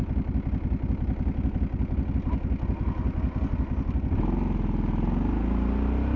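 Kawasaki Brute Force 750 ATV's V-twin engine running at low revs with an uneven, pulsing beat. About four seconds in, the throttle opens and the engine revs up to a louder, steadier, slightly rising note as the quad drives forward under load, pushing snow with its plow blade.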